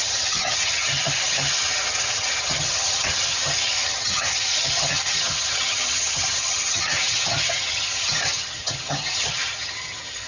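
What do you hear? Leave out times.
Raw chicken pieces sizzling in hot oil with garlic, ginger and onion in a stainless steel pot, stirred with a metal ladle that clicks and scrapes against the pot now and then. The sizzle slowly dies down over the stretch.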